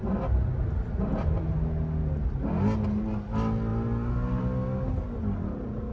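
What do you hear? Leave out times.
Ford Mustang Shelby GT350's 5.2-litre flat-plane-crank V8, heard from inside the cabin, accelerating through the gears of its manual gearbox. The engine note climbs in pitch several times, each climb broken off by a gear change.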